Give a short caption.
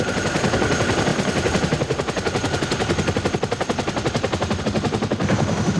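Chinook tandem-rotor helicopter flying low and close, its rotors beating in a fast, steady chop, with a thin high whine over it.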